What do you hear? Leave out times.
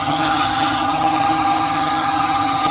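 The Power Krawl stair climber's drill motor drives its chain-driven gearbox, sprockets and tracks as the machine crawls across the ground.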